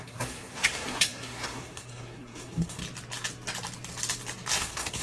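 Foil wrapper of a trading card pack crinkling and tearing as gloved hands rip it open, a run of quick irregular crackles.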